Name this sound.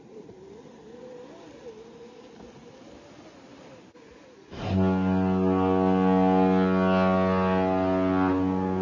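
ship horn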